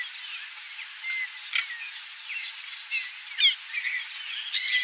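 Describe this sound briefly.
Wild birds chirping and calling in short, scattered phrases throughout, over a steady high-pitched hiss.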